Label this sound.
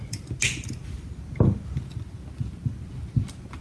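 zip tie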